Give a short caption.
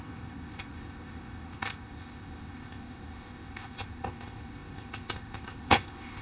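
Light metallic clicks and taps from small hand work.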